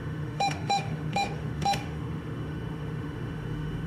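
ATM keypad beeping as its keys are pressed: four short beeps of the same pitch about half a second apart, then one more near the end, over a steady low machine hum.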